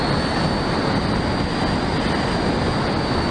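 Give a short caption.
Electric RC plane's motor and propeller heard from the onboard camera in flight: a steady high whine that drifts slightly up and down with throttle, over rushing air noise.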